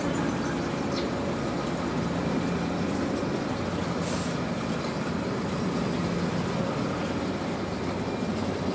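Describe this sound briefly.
Concrete batching plant machinery running steadily, a continuous mechanical rumble and hum from the aggregate conveyor and its drive motors.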